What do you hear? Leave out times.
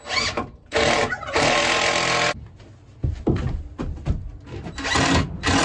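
Cordless drill fastening a board to a wooden wall.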